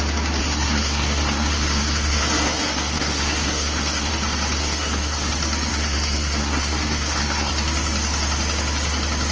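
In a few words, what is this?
excavator engine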